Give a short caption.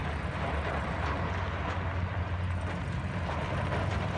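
Pickup truck engine running at low speed as it tows a loaded car trailer, a steady low hum with the trailer rolling over gravel and a few faint clicks.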